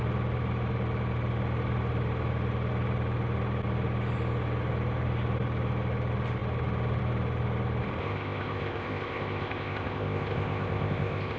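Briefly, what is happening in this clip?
An engine idling steadily with a low, even hum.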